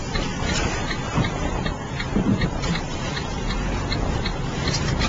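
Inside a car's cabin, the low rumble of the car driving slowly, with a faint, regular ticking about two to three times a second.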